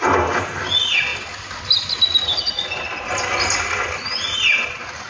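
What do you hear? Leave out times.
Dolby Atmos demo soundtrack played over a Sony home theater speaker system.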